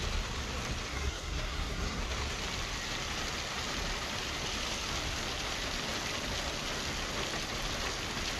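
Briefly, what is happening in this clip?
Heavy rain on a car driving along a wet road, heard from inside the cabin: a steady hiss over a low rumble.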